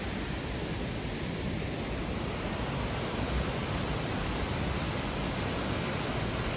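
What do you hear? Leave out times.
Fast white water rushing down a rocky gorge and pouring over a waterfall into a pool: a steady, loud, even rush of water.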